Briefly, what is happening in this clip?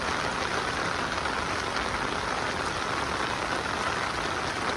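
Steady monsoon rain falling, a dense even patter of drops with no let-up.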